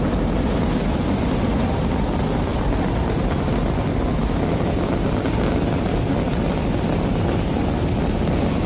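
Vedikkettu fireworks barrage, the explosions so rapid and dense that they merge into one steady, loud rumble with no let-up.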